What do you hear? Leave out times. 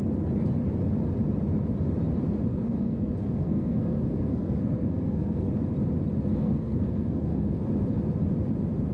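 Steady jet engine and airflow noise inside the cabin of an Airbus A320 during takeoff and climb-out. It is a loud, even rush with a faint steady hum in it.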